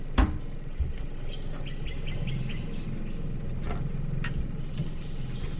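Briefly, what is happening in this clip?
Boat motor running at a steady low idle.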